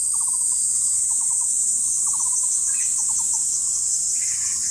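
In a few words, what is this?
animal calls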